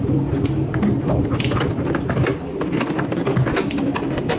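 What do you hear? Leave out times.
Irregular plastic clicks and knocks as an RC desert racer truck and its hard plastic body shell are handled and set down on a table.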